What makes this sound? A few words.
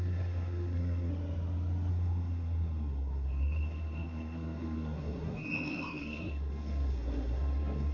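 truck engine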